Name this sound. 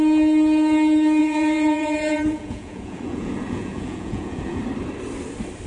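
train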